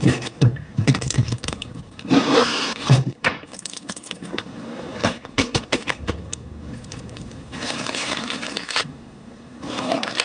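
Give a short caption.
Close-miked food-prep sounds.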